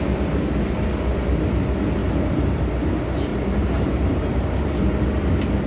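MTR M-Train running through an underground tunnel, heard from inside the carriage as a steady, even rumble of wheels and motors.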